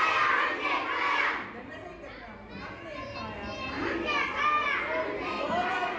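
Many children's voices calling out together in a large hall. They are loudest in the first second and a half, drop away, and swell again about four seconds in.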